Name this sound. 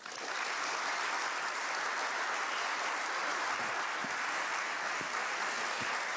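applause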